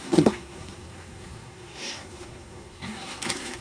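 Tabletop craft handling: a sharp click from a pair of wire cutters about half a second in, then faint rustling of artificial pine sprigs being handled near the end.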